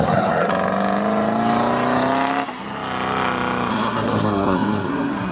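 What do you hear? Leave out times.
Engine of a Toyota Tom's 83C replica Group C race car revving up and falling back again and again through a gymkhana run.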